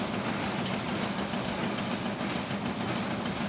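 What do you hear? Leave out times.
Guoyi GY-25 25-ton high-speed punch presses stamping parts from coiled metal strip: a steady, dense, rapid clatter of strokes over a low hum.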